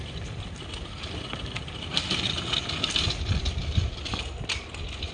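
Small wheels rolling over an asphalt road: a steady low rumble with scattered light clicks and rattles.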